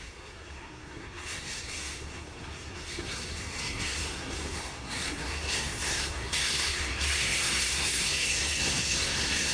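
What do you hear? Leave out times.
Freight train of covered hopper cars rolling past: a steady low rumble of wheels on rail.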